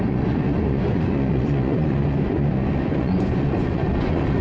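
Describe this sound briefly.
Freight train's covered hoppers and tank cars rolling past close by: a steady loud rumble of steel wheels on rail, with clattering knocks and a few short high wheel squeals.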